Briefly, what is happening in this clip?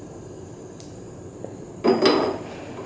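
Glass knocking and clinking against glass.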